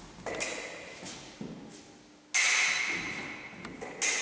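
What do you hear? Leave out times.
Foil blades clashing and fencers' feet striking the wooden floor during footwork and lunges: several sharp metallic strikes.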